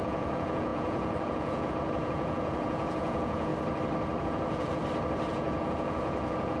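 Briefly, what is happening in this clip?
Caterpillar C9 ACERT diesel engine of a 2003 Neoplan AN459 articulated transit bus running steadily, heard from inside the bus, its note holding even with no revving.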